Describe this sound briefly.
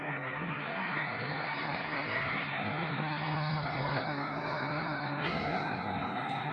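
A silver B8 Audi S4 approaching and going by on the road, its engine and tyres a steady roar that slowly grows louder as it nears.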